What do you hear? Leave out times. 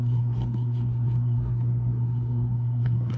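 A blade cutting a whole steelhead on a plastic cutting board: scattered soft scrapes, squishes and clicks.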